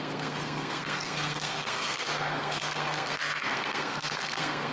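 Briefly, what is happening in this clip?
Clear plastic blister packaging crackling and snapping in irregular sharp bursts as new differential side bearings are pushed out of their cardboard-backed clamshells, over a faint steady hum.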